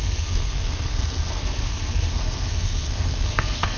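Steady low background rumble, with two faint small clicks close together about three and a half seconds in as small rifle parts, a trigger and a plastic pistol grip, are handled.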